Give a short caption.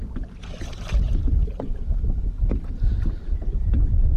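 Wind rumbling on the microphone and water lapping at the side of an aluminium-style fishing boat, with a few sharp light clicks and knocks.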